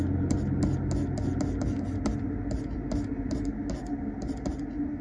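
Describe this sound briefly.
Uni Kuru Toga 0.5 mm mechanical pencil with 2B Pentel lead scratching on paper in many quick, short strokes.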